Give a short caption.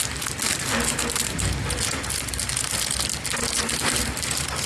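Small clear plastic bag crinkling and crackling as fingers pick it open to free a tiny plastic accessory.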